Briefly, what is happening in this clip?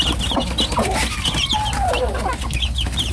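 Korean native chicken chicks peeping steadily in high chirps, with a few low clucks from the mother hen and many sharp taps of beaks pecking at cabbage and grain feed.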